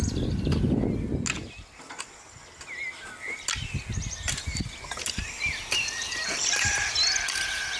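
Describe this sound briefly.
Garden hoe chopping into dry, clumpy soil between seedlings: sharp, irregular strikes.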